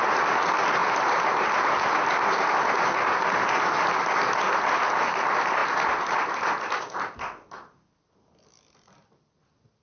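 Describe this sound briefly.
Audience applauding as a performer comes on stage.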